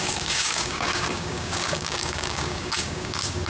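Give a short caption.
Plastic shrink wrap on a disc case crinkling as the case is handled and turned over in the hands. Scattered small clicks and crackles.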